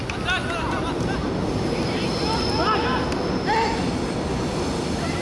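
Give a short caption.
Players and onlookers shouting short calls over a steady background din on a football pitch.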